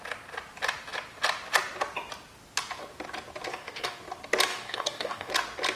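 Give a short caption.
Ratchet wrench clicking in about six short runs of rapid clicks as the bolts holding down the engine's top cover are tightened.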